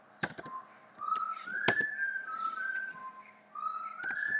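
A person whistling a short tune of held notes that step up and down in pitch, with a few sharp computer-key clicks; the sound cuts off suddenly near the end.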